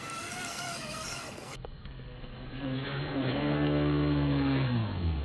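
Brushless electric motor of a Traxxas M41 Widebody catamaran RC boat whining at full throttle as the boat skims over snow and launches off a jump. The whine wavers, then climbs and is loudest in the middle before falling in pitch. A sharp click near the end is followed by the sound dropping away suddenly.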